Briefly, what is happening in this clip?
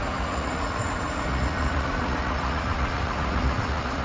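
Iveco Stralis truck's six-cylinder diesel engine running while it drives the hydraulics of its truck-mounted loader crane as the boom is moved. The engine note shifts slightly in pitch and loudness, with a thin high whine that wavers in pitch.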